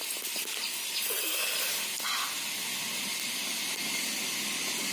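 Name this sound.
ambient noise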